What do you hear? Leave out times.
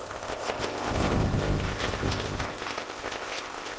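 Steady rain falling on wet pavement, an even hiss.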